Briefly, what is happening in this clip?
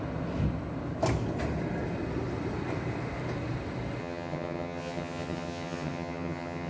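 Kawasaki–CRRC Sifang CT251 metro train heard from inside the car as it brakes into a station: steady running rumble under a motor whine that falls steadily in pitch as the train slows.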